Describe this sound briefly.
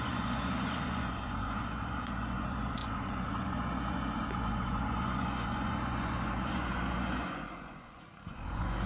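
JCB 3DX backhoe loader's diesel engine running steadily as the machine works the soil with its front loader bucket.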